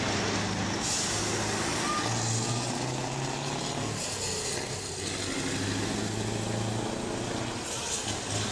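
Scania 3-series truck's V8 engine running through open exhaust pipes as it drives slowly past, revved briefly about two seconds in. Short air-brake hisses come about a second in and again near the end.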